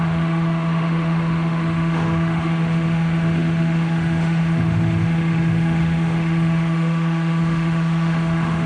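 A steady low hum that does not change, with a row of fainter higher overtones above it.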